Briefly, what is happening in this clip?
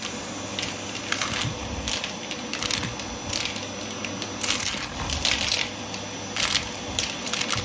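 Vacuum cleaner running steadily with its hose nozzle sucking up a pile of mixed confetti, glitter, paper scraps and coins from carpet.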